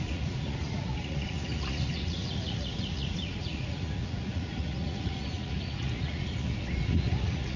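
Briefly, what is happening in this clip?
Small birds singing and chirping, a dense chatter of quick repeated high notes and short whistled phrases.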